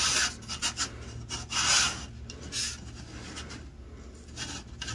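Plastic model-kit sprues being handled, rubbing, scraping and knocking against each other and the cutting mat. The loudest scrapes come at the start and about two seconds in, with lighter clicks and rustles between.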